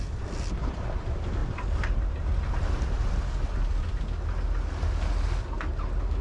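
Sportfishing boat's engines running steadily, with wind buffeting the microphone and sea water washing past the hull.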